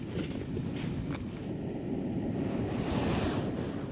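Jetboil MiniMo gas stove burning under a pot of water at a rolling boil: a steady soft rush with a few faint ticks, mixed with wind on the microphone.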